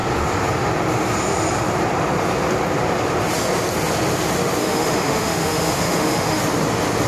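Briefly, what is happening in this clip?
Hong Kong MTR M-Train (Metro Cammell electric multiple unit) running, heard from inside the carriage.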